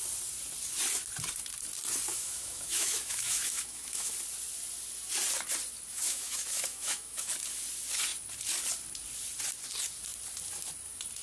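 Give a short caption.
Hands poking, kneading and stretching a thick green slime.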